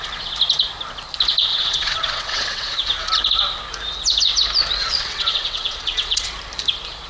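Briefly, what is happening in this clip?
Small songbirds at a feeder calling.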